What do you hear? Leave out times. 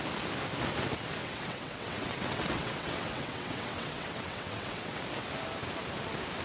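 Steady, loud hiss with no speech, spread evenly from low to high pitch, with a few faint brief clicks.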